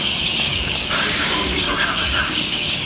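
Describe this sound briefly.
A large flock of four-day-old broiler chicks peeping continuously, a dense chorus of high peeps.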